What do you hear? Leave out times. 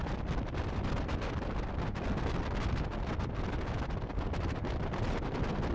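Passenger train running at speed, heard from its window.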